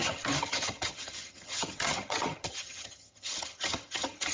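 Tarot deck being shuffled by hand: an irregular run of short card slaps and swishes, a few a second.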